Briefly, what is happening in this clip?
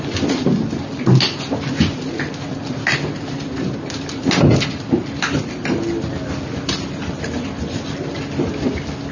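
Small dogs eating from bowls on a laminate floor.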